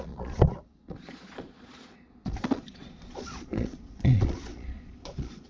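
Small cardboard product boxes being handled on a plastic tabletop: rustling, sliding and a few light knocks, the sharpest a little under half a second in.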